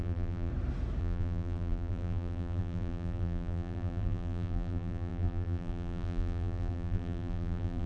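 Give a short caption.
A boat engine drones steadily, with wind buffeting the microphone.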